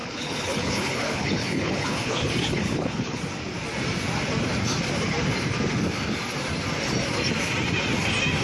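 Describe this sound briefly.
Steady traffic noise of a busy downtown street heard from above: taxis and motorcycles running, blended with the murmur of people on the sidewalks.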